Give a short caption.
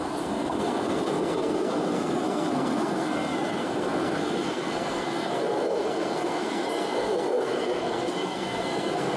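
Passenger train coaches passing close by at speed.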